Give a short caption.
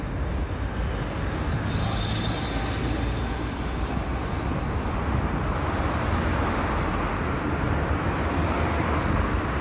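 Street traffic noise of passing cars.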